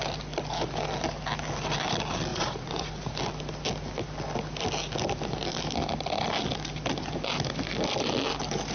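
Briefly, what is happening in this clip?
Land hermit crabs moving their claws and shells up close: irregular clicks, scrapes and creaks of shell.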